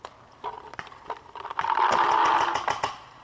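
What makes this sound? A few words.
paintball gun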